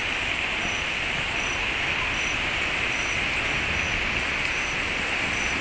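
Night insect chorus: a steady high buzzing drone, with one insect's short high chirp repeating about every three-quarters of a second.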